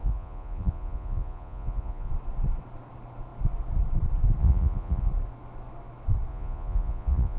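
Low, irregular rumbling and soft bumps over a steady low hum, as from handling noise picked up by a webcam's microphone.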